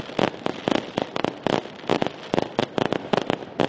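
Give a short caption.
Aerial fireworks shells firing and bursting in rapid overlapping bangs and crackles.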